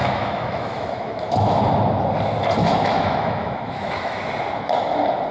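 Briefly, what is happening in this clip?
Ice hockey play in an indoor rink: a steady rink hiss with about five dull thumps and knocks from sticks, pucks and skates.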